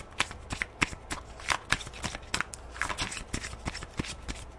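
A deck of oracle cards being shuffled by hand: a quick, uneven run of small card snaps and flicks.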